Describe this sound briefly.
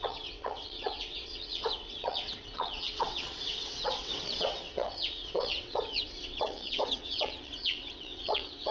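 Many newly hatched chicks peeping, a dense chorus of high, falling peeps.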